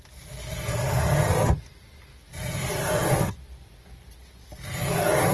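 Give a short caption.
Miniature squeegee scraping wet foam and water off a small rug.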